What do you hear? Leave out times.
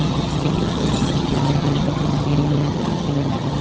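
Busy street ambience: road traffic running steadily under people talking nearby, with a few brief high horn-like toots.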